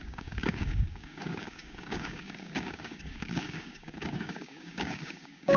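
Footsteps crunching in hard snow at a walking pace, a crunch every half second or so. About five and a half seconds in comes a sharper knock with a short ringing tone.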